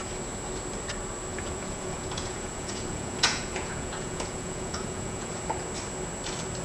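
Scissors snipping magazine paper: light clicks at an uneven pace, the clearest about three and a half seconds in.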